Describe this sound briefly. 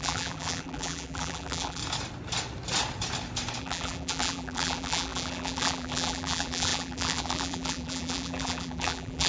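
Wire shopping cart pushed across a tiled store floor.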